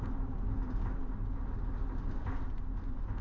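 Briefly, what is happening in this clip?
Inside a moving bus: a steady engine drone and road rumble, with occasional light rattles and clicks.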